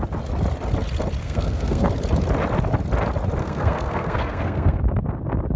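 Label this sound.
aircraft engine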